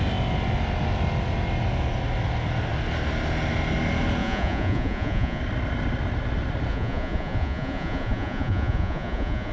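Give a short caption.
Cagiva Elefant 750's air-cooled Ducati V-twin under way, its revs climbing through the gears.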